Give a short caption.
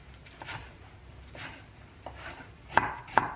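A chef's knife chopping vegetables, green onion among them, on a wooden cutting board.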